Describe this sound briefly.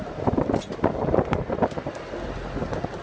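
Vintage trolley car running fast on the rail line, heard through the open front window: wheels clattering on the rails and wind rushing past.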